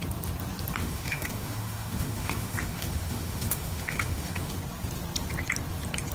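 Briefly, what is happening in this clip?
Cat grooming: licking its paw and washing its face, heard as faint, irregular wet tongue clicks and smacks over a low steady room hum.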